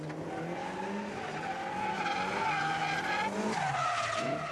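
Drift car sliding through a corner: the engine revs hard while the tyres squeal steadily, and the engine note drops about three and a half seconds in.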